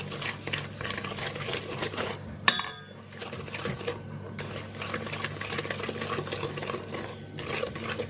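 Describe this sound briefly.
A whisk beating egg, sugar and melted butter batter in a stainless steel bowl: fast, continuous scraping and clicking of the wires against the metal.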